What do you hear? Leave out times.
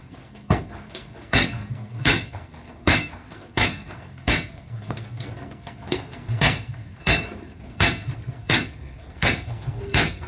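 Blacksmith's hand hammer forging a red-hot golok blade of excavator breaker-chisel steel on an anvil.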